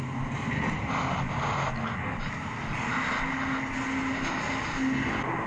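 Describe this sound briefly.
Steady low rumble and rustle of a body-worn action camera jostled as the player runs.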